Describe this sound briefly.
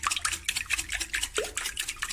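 Wire whisk beating raw eggs in a glass mixing bowl to loosen them: rapid, steady clicking of the wires against the glass with the wet swish of the liquid egg.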